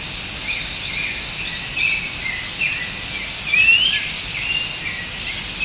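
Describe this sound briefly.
Forest-garden ambience.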